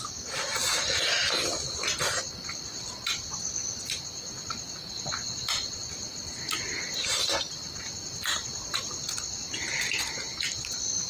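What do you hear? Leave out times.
A person chewing food close to the microphone, with sharp mouth clicks and lip smacks scattered through. Behind it runs a steady, high insect chirr.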